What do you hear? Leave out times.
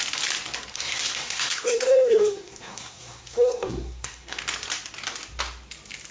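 Thin plastic packaging crinkling and rustling as a block of puff pastry is pulled out of its wrapper and handled.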